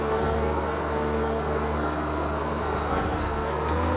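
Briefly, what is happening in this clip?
Tigercat 1075B forwarder's diesel engine and hydraulics running steadily, heard from inside the cab.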